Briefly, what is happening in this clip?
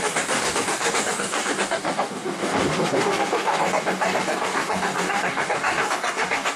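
Steam locomotive working a train.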